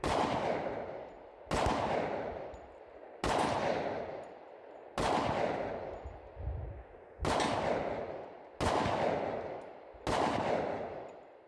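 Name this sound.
pistol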